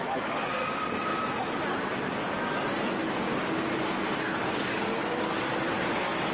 Donegall Square N, Belfast, UK - Belfast City Hall-Exit Strategies Summer 2021
Recording of the green space in front of the city hall with people walking, sitting, and/or talking. In the background there are some vehicles passing and a few moments are birds flying.